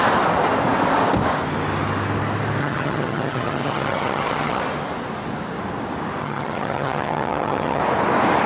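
Road traffic passing, swelling and fading twice, with a single sharp click about one and a half seconds in and a low hum for a couple of seconds after it.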